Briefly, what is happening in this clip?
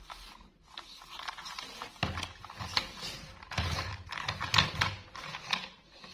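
Plastic toy train engine handled in gloved hands: irregular clicks, taps and rubbing of hard plastic as it is turned over.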